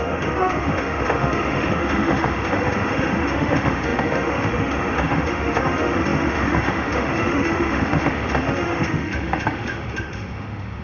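An X'Trapolis electric suburban train passes over a level crossing: the train noise comes up about half a second in, holds steady, and fades near the end as the train clears. Throughout, the level-crossing bells ring with quick, even strikes.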